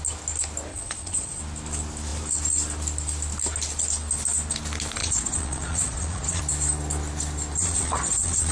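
An American Staffordshire terrier and a puppy play-wrestling, with scuffling and small knocks throughout and a couple of short whines near the end, over a steady low hum.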